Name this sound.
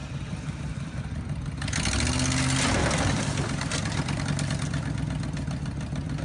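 truck engine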